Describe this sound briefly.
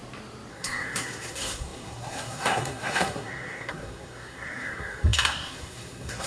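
Metal spatula scraping and tapping in a non-stick frying pan as a baked pola is slid out onto a plate: light clinks and scrapes.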